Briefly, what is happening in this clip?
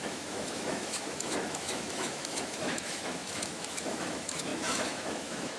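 Steady clattering din of a vegetable-processing line, with many sharp knocks and scrapes of knives on a cutting table as Korean radishes are peeled by hand.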